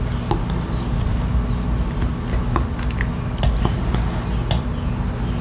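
A few faint, separate computer mouse clicks over a low steady room hum.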